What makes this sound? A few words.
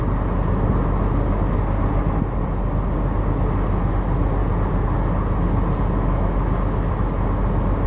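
ambience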